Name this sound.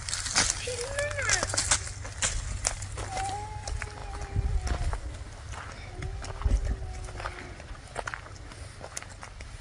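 voice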